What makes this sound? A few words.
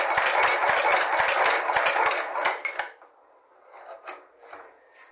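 cobbler's machine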